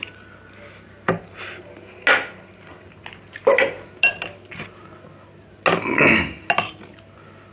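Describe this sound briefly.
A metal spoon clinking and scraping against a rice pot and ceramic plates and bowls as food is served.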